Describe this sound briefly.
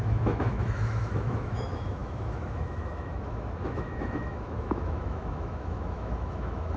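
Tokyu New 5000 series commuter train running, heard from inside the driver's cab: a steady rumble of wheels on rail with scattered clicks over rail joints.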